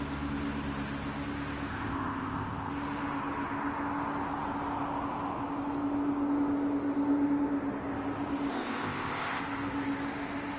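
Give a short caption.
Boeing 777-200 jetliner's engines running at taxi power.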